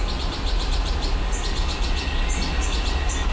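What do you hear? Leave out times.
Fledgling European goldfinch begging from its parent.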